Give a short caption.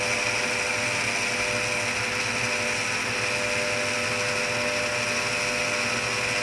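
Motorized circular knitting machine (Circular Knitic) running steadily, a continuous mechanical whir with a constant high whine that does not change.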